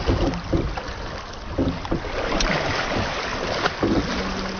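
Wake water rushing and splashing behind a sailing catamaran under way, with wind buffeting the microphone.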